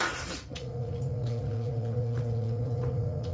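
A sharp sniff at the start, then a steady, unwavering low hum for about three seconds that cuts off abruptly near the end.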